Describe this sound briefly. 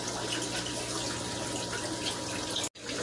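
Steady trickling and splashing of aquarium water, under a constant low electrical hum from the fish room's equipment.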